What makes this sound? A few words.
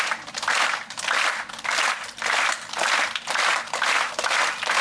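audience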